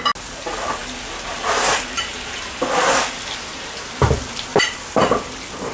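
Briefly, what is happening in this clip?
Metal fork clinking and scraping against a frying pan while food fries in bubbling oil.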